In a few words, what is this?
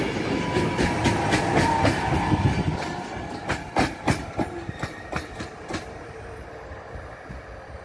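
train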